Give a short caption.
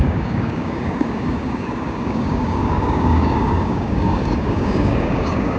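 City street traffic.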